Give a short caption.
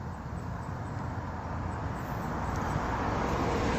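A vehicle passing by at a distance.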